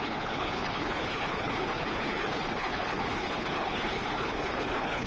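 River rapids rushing steadily, a loud continuous whitewater roar, with a short low thump near the end.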